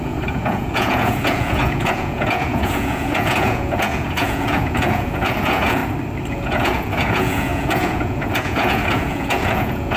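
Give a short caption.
Excavator chopping an old oil palm trunk into chips with its bucket.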